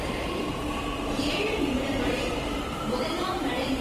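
Steady rumble of a metro train running in a station.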